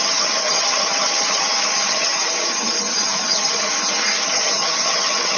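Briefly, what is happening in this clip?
Large vertical band saw mill running steadily while its blade rips through a log. It makes a constant high hiss over a steady hum.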